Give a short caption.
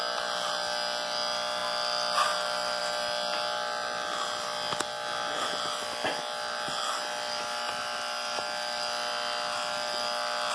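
Corded electric hair clipper with a guard comb buzzing steadily as it cuts hair at the side of the head.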